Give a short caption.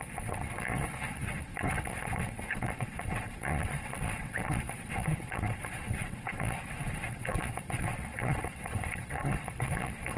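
Wind rumbling on a body-worn camera's microphone, with frequent short rustles and knocks from footsteps through dry grass and a loaded rucksack's gear jostling as the wearer walks.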